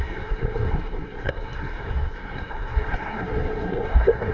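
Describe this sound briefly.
Boat underway with water rushing past, and irregular gusts of wind buffeting the microphone.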